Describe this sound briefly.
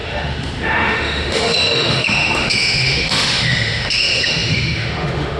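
Badminton rally in a large hall: racket strings hitting the shuttlecock in short sharp cracks at irregular intervals, mixed with footsteps on the court floor, with a roomy echo.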